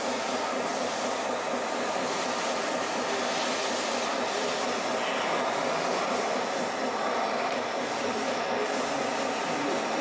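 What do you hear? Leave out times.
Radio-controlled tipper semi-truck running with its tipper body raised while it dumps sand: a steady mechanical hum and whir with several held tones.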